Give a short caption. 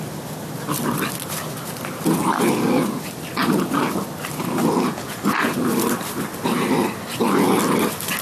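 Cockalier and chihuahua puppies play-fighting.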